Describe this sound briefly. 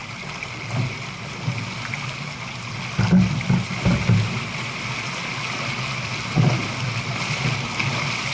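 Water rushing and gurgling along a J/24 sailboat's hull as it runs downwind at about 7 knots.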